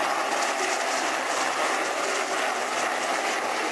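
Westland Sea King HAR.3A helicopter flying past low and close, its twin turboshaft engines and rotors running steadily.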